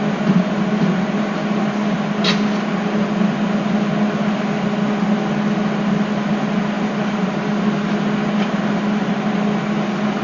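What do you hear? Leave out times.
Steady electrical hum of shop equipment.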